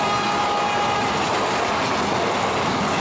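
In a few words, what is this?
train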